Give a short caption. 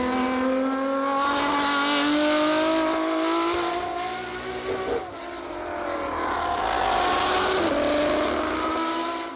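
High-performance supercars, a McLaren Senna among them, accelerating hard past on a race circuit. The engine note climbs through each gear and drops sharply at every upshift, over several passes.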